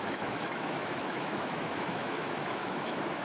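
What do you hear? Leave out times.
Shallow, rocky river running over stones: a steady rush of flowing water.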